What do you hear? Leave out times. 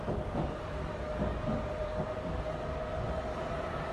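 Berlin U-Bahn G1/1E small-profile train running, heard from inside the car: a low rumble from the running gear under a steady whine.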